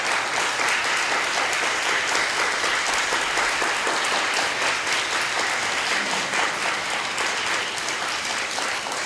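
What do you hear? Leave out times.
Audience applauding.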